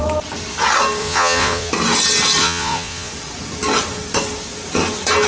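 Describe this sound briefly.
Steel spoon stirring and scraping an onion-tomato masala frying in oil in a metal pot, the strokes irregular and some ringing off the metal, over a sizzle. The masala is being cooked down until the tomatoes soften.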